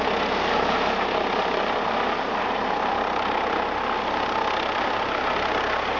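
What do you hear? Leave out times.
Airbus H145 D3 five-bladed helicopter coming in to land, its main rotor and twin turboshaft engines running loud and steady.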